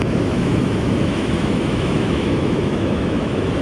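Ocean surf breaking and washing up the beach in a steady rush, with wind on the microphone.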